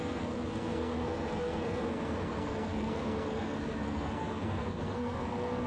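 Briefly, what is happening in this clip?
Loud live noise-rock drone: a heavily distorted band sound of long held notes, with a dense wash of noise and no clear beat.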